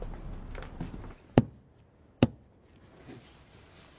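Two sharp knocks a little under a second apart, each short with no ringing after.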